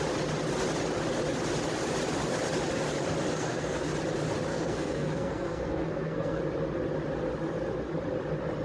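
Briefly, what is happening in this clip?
Mitsubishi NX fiber laser cutting machine at work on 1.6 mm sheet metal: a steady machine hum with repeated bursts of hissing as the cutting head cuts.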